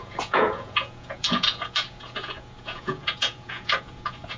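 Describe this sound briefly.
Hand ratchet wrench turning bolts.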